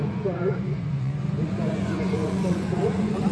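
Engines of a pack of small saloon race cars running at speed round an oval, a steady drone that grows a little louder near the end as the cars come closer, with a public-address commentator talking over it.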